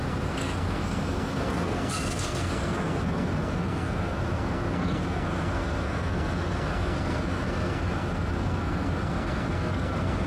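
Steady low rumble of vehicle engines as a pickup tows a boat trailer across a steel ferry car deck, with a few short metallic clanks and rattles about one and a half to two and a half seconds in.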